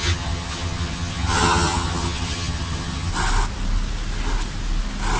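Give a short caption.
Graphite pencil drawing short straight lines on paper: a faint scratch with each stroke, several strokes with short pauses between them.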